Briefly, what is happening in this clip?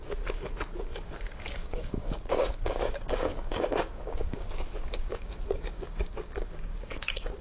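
Close-miked eating: biting into and chewing roast chicken, with wet mouth sounds and the crispy skin crunching in a steady run of small clicks. A constant low hum runs underneath.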